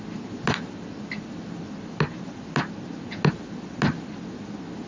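Six short, sharp clicks at uneven intervals, with near silence between them.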